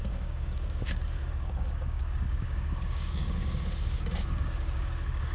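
Tractor engine running steadily with a low drone, with a few faint clicks and a brief hiss about three seconds in.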